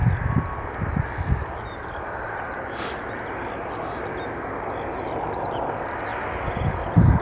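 John Deere 9660i combine harvester running steadily while harvesting barley, heard from across the field as an even mechanical hum. Small birds chirp throughout, and there are low buffeting thumps on the microphone near the start and again near the end.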